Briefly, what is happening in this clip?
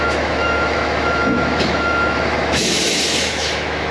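Diesel fire engine backing up, its reverse alarm beeping over the running engine.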